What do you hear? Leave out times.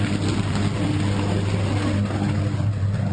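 Sustained high-voltage electrical arc in a substation: a loud, steady mains buzz with overtones and a rough hiss over it, the sound of an arc fault still burning.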